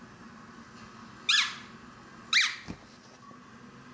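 A Chihuahua giving two short, high-pitched yips about a second apart, each rising and then falling in pitch.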